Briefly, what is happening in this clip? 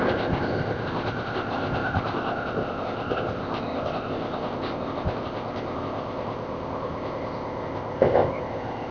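JR Saikyo Line electric commuter train braking into a station, heard from inside the front car: the motor whine falls steadily in pitch as it slows, over the rumble of the wheels.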